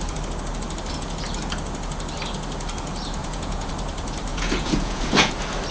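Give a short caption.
Scattered light clicks and rattles of bicycle parts and tools being handled during work on the bike.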